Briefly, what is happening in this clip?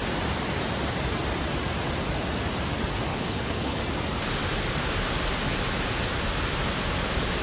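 The Rhine Falls, a river waterfall 150 m wide and 23 m high, heard up close: a loud, steady rush of falling and crashing water with no breaks.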